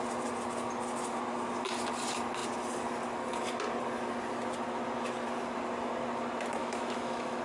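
A few short, light clicks and taps from a seasoning shaker being handled as oregano seasoning is shaken over rice in a stainless steel pot: the first about one and a half seconds in, another about three and a half seconds in, and a quick cluster near the end. Under them runs a steady mechanical hum.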